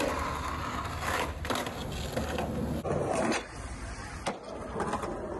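Skateboard wheels rolling with a steady rumble, broken by several sharp clacks of the board hitting the ground.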